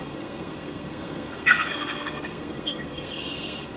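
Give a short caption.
Wild turkey gobbling.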